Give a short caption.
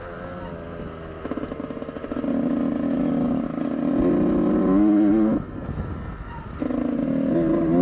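Honda CR125R two-stroke single-cylinder motocross engine being ridden hard, its pitch climbing and falling as it revs out and shifts.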